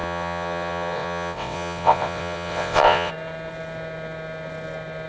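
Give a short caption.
A steady electrical hum.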